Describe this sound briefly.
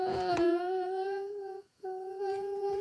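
A person humming long, steady held notes.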